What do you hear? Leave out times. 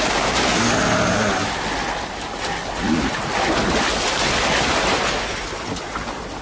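Film soundtrack of wind and surf-like rushing noise.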